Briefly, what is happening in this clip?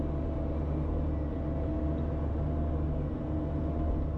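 Bobcat E50 mini excavator's diesel engine running steadily under load while the bucket digs, with a steady high hydraulic whine over the engine drone.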